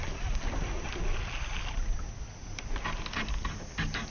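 Wind on the microphone and water lapping around a small fishing boat, a steady low rumble and hiss, with scattered light clicks from handling a baitcasting reel.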